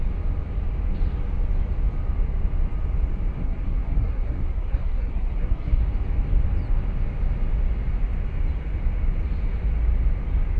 ambiance at the freight train terminal, sounds from the nearby thermo-electrical power station.
(Sony PCM-D50, DPA4060)